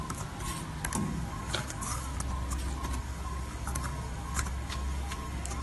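Typing on a laptop keyboard: faint, irregular key clicks, several in quick runs with short gaps, over a steady low hum.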